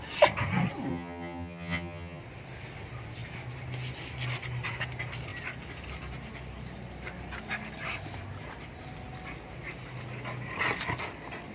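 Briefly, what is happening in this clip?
Small dogs faintly panting and moving about.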